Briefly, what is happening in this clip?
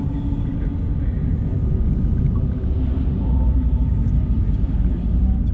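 Steady low road and engine rumble inside a moving Mercedes-Benz car's cabin, with voices talking at intervals over it.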